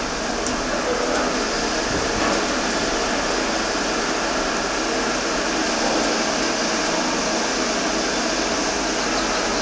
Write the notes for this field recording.
the sounds of the factory resonating through a drainpipe on the corner of the building. recorded with contact mics.